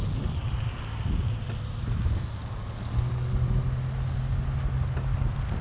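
Chevrolet Colorado ZR2 pickup driving a dirt trail: low engine and tyre rumble under wind buffeting the outside camera's microphone. A steadier engine hum sets in about halfway through.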